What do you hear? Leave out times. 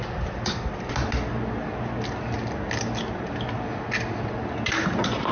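Eggs being cracked into a small bowl: scattered light taps and clicks.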